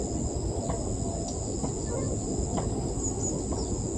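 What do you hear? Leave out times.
Steady high-pitched drone of crickets or other insects over a low, even outdoor rumble, with a few short bird chirps scattered through.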